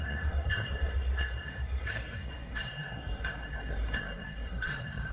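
Level-crossing warning bell ringing steadily, about one and a half strikes a second, over the deep rumble of a CP diesel locomotive moving slowly through the crossing.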